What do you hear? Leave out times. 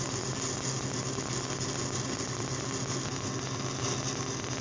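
Stick (shielded metal arc) welding with a 3/32-inch 7018 rod at about 85–90 amps, laying a hot pass in a groove joint.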